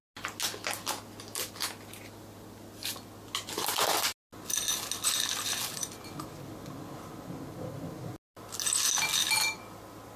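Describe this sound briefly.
Clinks, taps and scraping of utensils and food in a glass mixing bowl while batter ingredients are mixed and onion pieces and vegetables are dropped in. The sounds come in several short separate takes.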